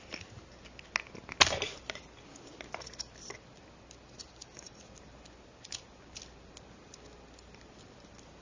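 Light clicks and taps of small plastic parts as fingers handle a miniature toy car and an opened plastic surprise-egg capsule, the sharpest click about two seconds in and the clicks thinning out later.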